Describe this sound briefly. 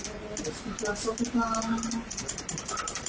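Computer keyboard typing: a few scattered keystrokes.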